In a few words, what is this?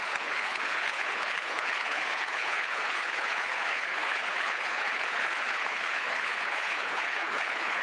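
applause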